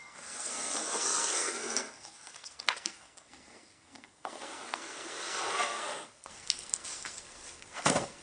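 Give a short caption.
Wood scraping and rubbing in several separate strokes as a curved laminated skirting board is worked along its bottom edge.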